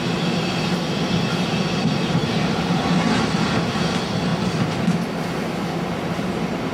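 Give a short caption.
Loud, continuous rumbling mechanical noise with occasional faint clicks and knocks. It is the soundtrack of a projected video work, heard through the room's speakers.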